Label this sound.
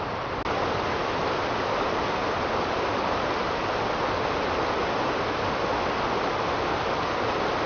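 water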